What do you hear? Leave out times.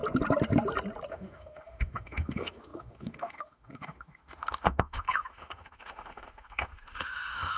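Underwater sound of a diver breathing through a surface-supplied hookah regulator.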